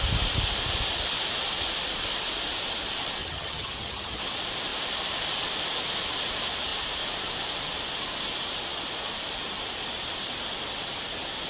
Vrångö, poplars whistling
Not more than wind in the leaves of this quiet islands poplar trees. Passively induced silence.